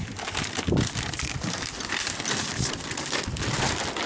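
Dacron sailcloth crinkling and rustling in irregular crackles as a small dinghy's sail is handled and hoisted, with a louder low thump about a second in.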